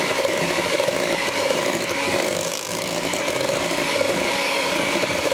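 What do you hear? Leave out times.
Electric hand mixer running steadily, its beaters churning a thick almond-flour batter in a stainless steel bowl.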